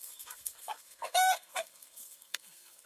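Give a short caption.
A rooster and a young dog scuffling on grass and dry straw, with rustling and scrabbling footfalls throughout.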